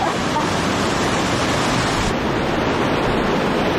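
A waterfall's falling water making a loud, steady, even rush.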